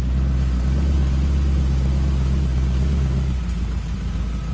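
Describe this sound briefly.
The engine of a Ferrari 250 Testarossa replica built on a 1992 Corvette platform, idling just after a cold start with a deep, steady note from its four tailpipes.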